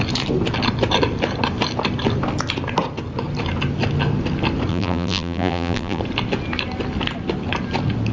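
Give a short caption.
Close-miked chewing and crunching of a mouthful of gado-gado vegetables, shredded cabbage and bean sprouts, with many quick, irregular wet mouth clicks and smacks.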